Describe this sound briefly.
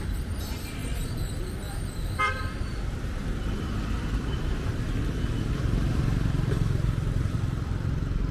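City street traffic: cars and motorbikes passing in a steady low rumble.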